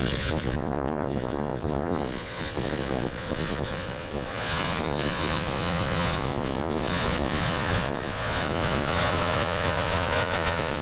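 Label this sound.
tractor engine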